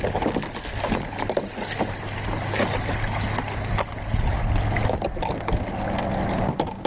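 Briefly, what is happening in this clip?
Wind rumbling on the microphone, with scattered clicks and scrapes from the stiff plastic hull panels of a folding hard-shell kayak being bent and fitted by hand.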